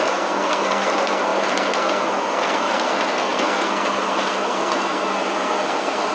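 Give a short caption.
Jisiwei I3 robot vacuum cleaner running on carpet: a steady whir of its suction fan and brushes, with faint scattered clicks as Cheerios are picked up.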